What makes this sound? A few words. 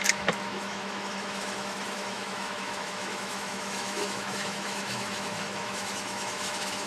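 room hum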